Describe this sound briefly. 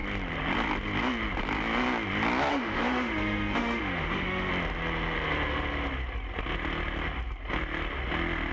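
Dirt bike engine heard from the rider's own bike, revving up and down repeatedly as it is ridden over a rough trail, with wind rumble on the microphone.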